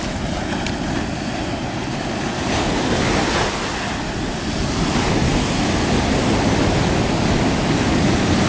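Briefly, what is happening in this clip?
Ocean surf on a sandy beach.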